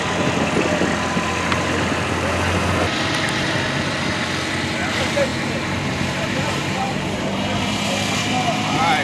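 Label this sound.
utility vehicle engine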